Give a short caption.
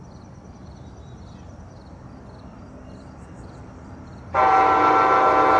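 Insects buzzing steadily and birds chirping in quiet open air.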